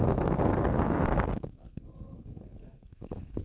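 Wind buffeting the camera microphone, a loud, even rumble that cuts off suddenly about one and a half seconds in. It is followed by a much quieter stretch with a few short, faint pitched sounds.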